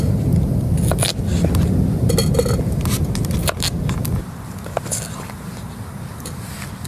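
Knife cutting carrots on a wooden chopping board, with scattered sharp knocks and clicks as pieces go into a metal billy can. A low rumble runs under the first half and stops partway through.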